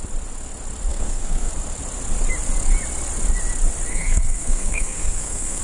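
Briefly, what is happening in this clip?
Field insects chirring steadily in a high-pitched band, over a low wind rumble on the microphone.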